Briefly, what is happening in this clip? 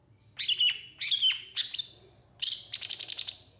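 Long-tailed shrike (cendet) calling in quick runs of harsh, chattering notes, broken by short pauses.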